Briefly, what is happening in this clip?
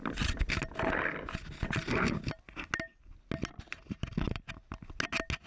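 Footsteps on gravel and grass, mixed with rubbing and knocking from a hand-held action camera: irregular clicks and scrapes.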